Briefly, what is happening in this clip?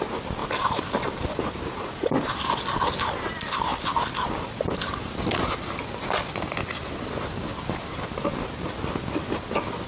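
Close-miked crunching and chewing of mouthfuls of frost ice, with a metal spoon scraping in a glass dish between bites.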